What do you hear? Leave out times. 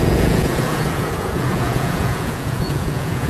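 Motorcycle engine running while riding through dense city traffic on a wet road, with the surrounding cars and other vehicles mixed in.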